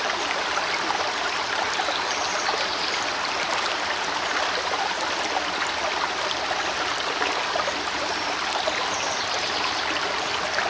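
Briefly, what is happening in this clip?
Shallow rocky creek flowing over and between stones: a steady, even rush of water.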